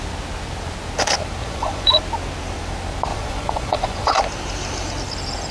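Handling noise on a handheld camera: a few sharp knocks and rustles, the loudest just before the end. Two short, faint high beeps sound, one near the start and one about halfway through.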